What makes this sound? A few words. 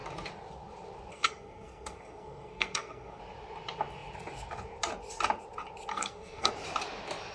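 printer disassembly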